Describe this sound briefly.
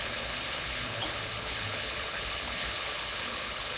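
Butter and olive oil sizzling steadily in a hot pan on the stove.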